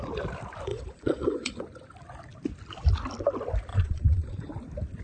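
Kayak paddle strokes: the blades dip and splash in the water, and water trickles off the paddle between strokes.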